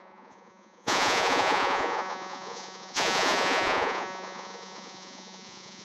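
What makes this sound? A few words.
pistol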